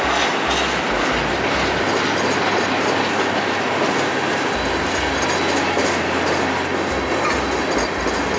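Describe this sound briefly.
Covered hopper cars of a grain train rolling past close by, wheels clicking over the rail joints.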